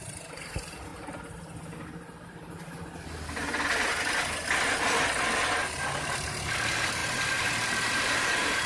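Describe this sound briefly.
Excavator-mounted hydraulic vibro hammer vibrating a steel pile into the ground.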